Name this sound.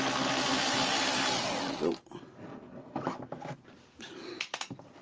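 power drill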